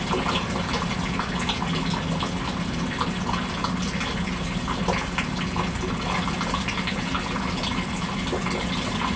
中城里, Yuli Township - In Hostel
In Hostel, The sound of water
Hualien County, Taiwan